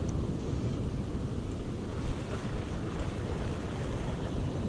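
Ocean surf breaking and washing up a sandy beach in a steady low rush, with wind buffeting the microphone.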